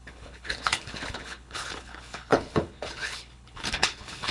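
Small cardboard box being opened and its contents handled: scattered knocks, clatters and rustles, the sharpest about two and a half seconds in and near the end, as a paper instruction sheet is drawn out and unfolded.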